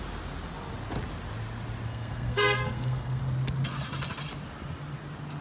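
A car engine hums low and steady, setting in about one and a half seconds in, with one short car-horn toot about two and a half seconds in and a few faint clicks.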